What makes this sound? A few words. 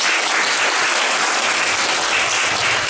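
applause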